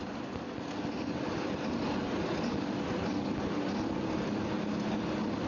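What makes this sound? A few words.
tractor engine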